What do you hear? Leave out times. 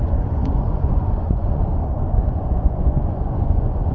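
Steady low rumble of a car's road and engine noise while driving on a highway.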